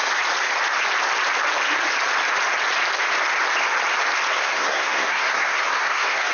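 A large audience applauding, a dense, steady clapping that holds at the same level throughout.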